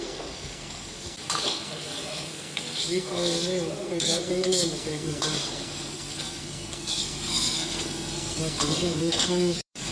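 Food sizzling in a large karahi while a metal ladle stirs it, scraping and clinking against the pan every second or so.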